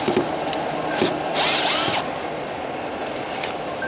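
Cordless electric screwdriver briefly spinning up and winding down with a rising and falling whine while backing out the tightly fastened casing screws of a small stick welder, after a few sharp clicks of the bit on the screws.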